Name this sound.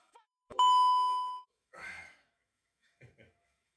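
bell ding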